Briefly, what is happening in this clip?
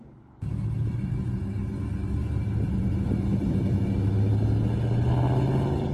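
Cars driving past one after another, starting with a classic Chevrolet Camaro pulling onto the road with its engine accelerating and revving up and down.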